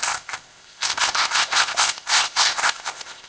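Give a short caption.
Plastic 3x3 speed cube being turned quickly by hand.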